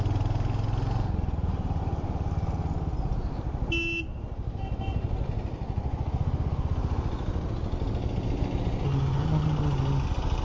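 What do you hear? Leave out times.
Royal Enfield Hunter 350's single-cylinder engine running while riding in traffic, with short vehicle horn beeps.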